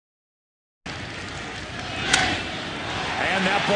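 Silence for about a second, then the noise of a ballpark crowd on a TV broadcast. About a second later comes a single sharp crack, the loudest sound, from a baseball bat hitting the ball, and the crowd swells after it. An announcer's voice starts near the end.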